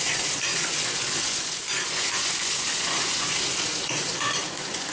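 Chopped onions sizzling in hot sesame oil in an iron kadai, a steady hiss. A steel ladle stirs them, scraping and knocking against the pan several times.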